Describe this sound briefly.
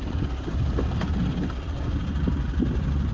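Small fishing boat's outboard motor running under way, with wind buffeting the microphone.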